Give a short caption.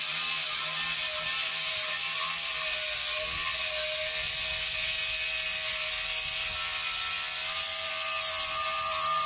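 Angle grinder cutting into a concrete pavement slab, scoring a thin shallow groove along which the slab will be snapped: a steady motor whine over a harsh grinding hiss.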